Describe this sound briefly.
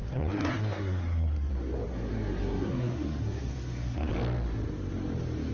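2012 Fiat 500 Abarth's turbocharged 1.4-litre four-cylinder, warmed up, revved over and over through its stock exhaust, each rev falling back toward idle.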